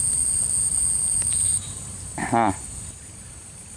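Insects droning with a steady, high thin tone that drops sharply in level about two seconds in. A short voiced sound from a person comes about halfway through.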